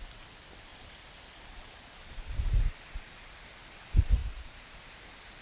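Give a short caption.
Steady high-pitched insect chirring.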